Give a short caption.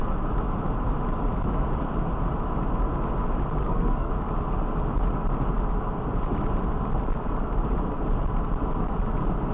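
Steady road noise of a vehicle cruising at freeway speed, heard from inside the cabin: engine and tyre sound with a strong low rumble.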